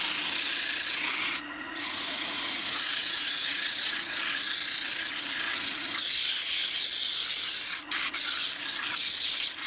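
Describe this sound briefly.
Sandpaper hissing against a pine vase spinning on a wood lathe, lifted off and pressed back on several times, with the lathe's steady hum underneath.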